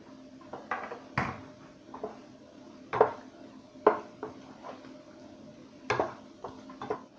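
A spoon stirring minced meat and tomato purée in a large non-stick pot, knocking against the pot's side several times. Near the end a glass lid is set on the pot with a short clatter.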